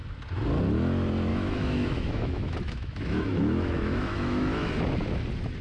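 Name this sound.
motorcycle engine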